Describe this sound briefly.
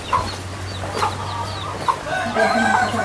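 Chickens in a farmyard: hens clucking.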